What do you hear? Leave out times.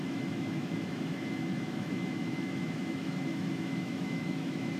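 Boeing 747-400 jet engines heard from inside the passenger cabin while the airliner taxis: a steady, even rumble with a steady high whine above it.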